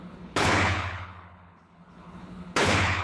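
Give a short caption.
Gunshots in an indoor shooting range.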